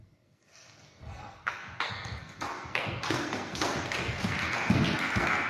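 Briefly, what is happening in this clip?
Nunchucks being swung and caught.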